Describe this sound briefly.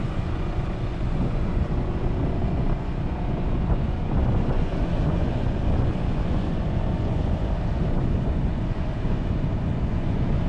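Yamaha Tricity 300 scooter being ridden, heard through the camera's own microphone on the handlebar: heavy wind rumble over the steady drone of its single-cylinder engine.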